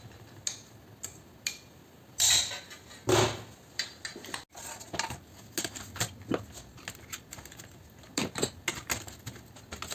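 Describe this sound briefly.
Metal clinks, knocks and clatter as a recessed light fitting's aluminium reflector, trim ring and parts are handled and set down on a workbench during dismantling.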